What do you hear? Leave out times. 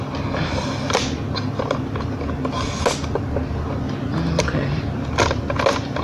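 Handling noise of a phone camera being adjusted on its tripod.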